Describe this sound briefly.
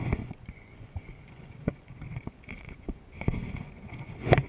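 Water sloshing against a kayak hull, with scattered clicks and knocks from a fishing rod and spinning reel being handled during a cast.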